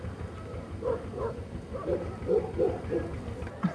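A string of about six faint, short animal calls, with a sharp click near the end.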